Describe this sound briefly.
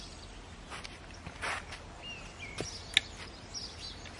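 Outdoor woodland ambience with small songbirds chirping and whistling on and off.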